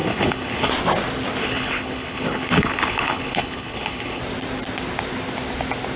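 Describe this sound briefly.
Handling of a small leather wallet on a metal chain strap: the chain links clink and the leather flap and metal hardware give scattered light clicks and taps.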